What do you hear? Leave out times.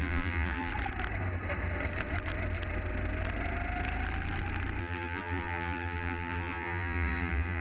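Go-kart engine heard onboard.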